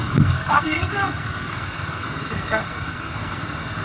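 Yamaha YBR-G single-cylinder motorcycle engine idling steadily while stopped, with two sharp knocks right at the start and faint voices in the background.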